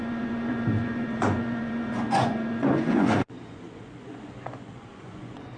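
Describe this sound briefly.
MIG welder arcing in short bursts of crackling hiss.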